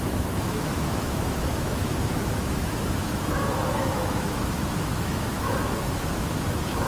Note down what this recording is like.
A quiet wind chimes, a few time before the new year time. Nobody in streets, everything is quiet.